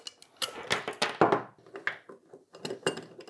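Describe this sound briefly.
Screwdriver and small screws clicking and scraping as the metal back plate of a guitar pedal enclosure is unscrewed, with the plate and pedal clinking and knocking on a wooden desk in irregular bursts.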